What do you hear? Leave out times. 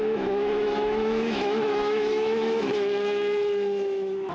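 Rally car engines at full throttle, revving up through the gears.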